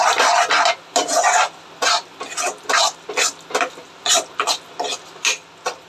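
Steel spoon scraping and stirring through mashed eggplant bharta in a kadai as it fries on high flame. Quick, nearly continuous scraping for about two seconds, then separate strokes about two a second.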